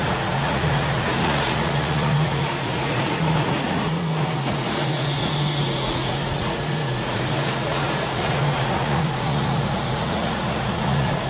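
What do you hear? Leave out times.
Robot vacuum cleaners running.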